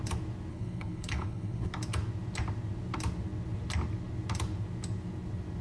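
About a dozen scattered, irregular clicks from a computer mouse and keyboard at a desk, some in quick pairs, over a faint steady hum.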